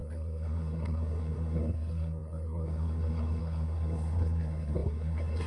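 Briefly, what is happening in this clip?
Mini excavator's diesel engine running hard under hydraulic load as the machine, bogged in deep mud, pushes with its boom and bucket to free itself.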